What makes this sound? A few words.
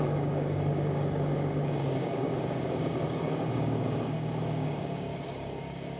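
polishing tool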